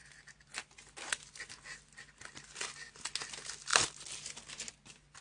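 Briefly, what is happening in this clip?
Paper notebooks and their packaging being handled: irregular rustling and crinkling with scattered sharp clicks and taps.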